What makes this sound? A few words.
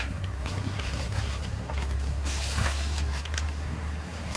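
footsteps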